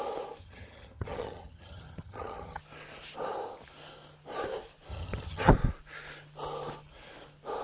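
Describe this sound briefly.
A hiker's heavy breathing while climbing a trail.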